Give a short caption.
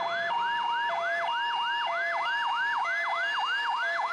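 Several emergency-vehicle sirens sounding at once.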